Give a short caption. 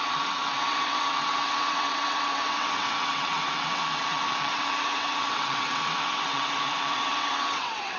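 Hair dryer running steadily, blowing hot air to heat-shrink a cellophane diaphragm tight.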